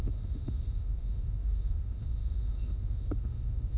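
A low steady rumble, with insects chirping in short repeated trills high above it and a few faint ticks.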